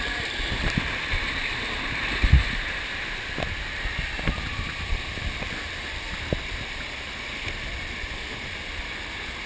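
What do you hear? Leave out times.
Water rushing and sloshing down a fibreglass water slide as a rider slides through it, heard up close from a camera on the rider. A few dull thumps come as the rider knocks against the slide.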